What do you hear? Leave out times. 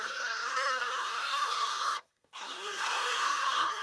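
Black pig squealing in distress as it is restrained on a rope and forced along.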